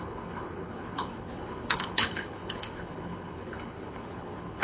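Scattered light clicks and taps from gloved hands handling parts and a power cable on a workbench, unevenly spaced, the sharpest about two seconds in.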